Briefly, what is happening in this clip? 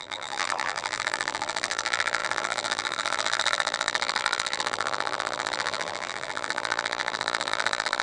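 Remote-controlled hydraulic breaker hammering concrete, a dense steady racket of blows.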